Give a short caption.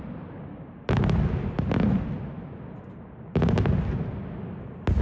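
Aerial fireworks shells bursting one after another, about fifteen sharp bangs at uneven intervals, some in quick pairs.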